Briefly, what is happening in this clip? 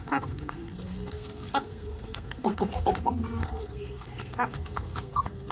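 Several chickens pecking feed from a plastic cup held in the hand: quick, irregular clicks of beaks striking the cup, with soft, drawn-out chicken calls in between.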